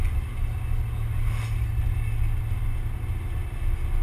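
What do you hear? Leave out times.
Mazda Miata driving along, a steady low rumble of wind and road noise over the four-cylinder engine, whose note rises and falls slightly.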